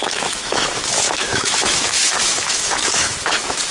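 A hiker's footsteps on a narrow dirt forest trail, a steady walking pace of about two steps a second.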